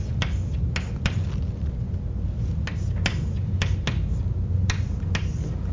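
Chalk writing on a blackboard: about a dozen short, sharp taps and clicks as the chalk strikes the board, coming in uneven clusters, over a steady low hum.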